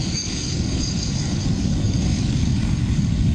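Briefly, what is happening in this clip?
BAe 125 business jet taking off.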